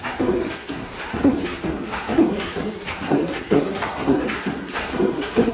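Bare feet tapping in turn on the top of a plastic aerobic step, a steady rhythm of about two taps a second.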